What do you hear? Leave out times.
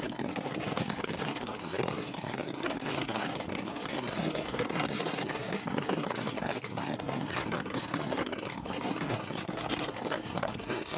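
Steady wind rushing over the microphone, mixed with the running noise of a moving vehicle, even throughout with no clear engine tone.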